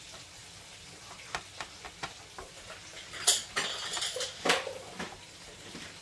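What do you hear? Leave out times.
Gloved hands coating raw chicken wingettes in breading flour on a plastic plate. Scattered light taps and clicks as pieces are pressed and turned.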